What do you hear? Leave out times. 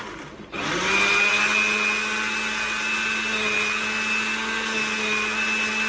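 Master Chef countertop blender motor running on a jar packed with spinach, cucumber, ginger and pineapple.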